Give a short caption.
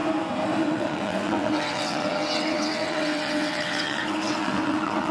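Spinning cars' engines held at high revs with tyres squealing and skidding on the tarmac.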